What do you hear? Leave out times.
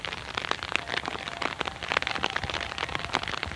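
Wind across a wheat field on a handheld microphone: a steady, dense crackling rustle.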